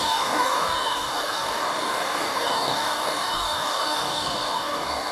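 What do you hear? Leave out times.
Handheld electric heat gun blowing steadily while heating vinyl wrap film, with a few small clicks and taps.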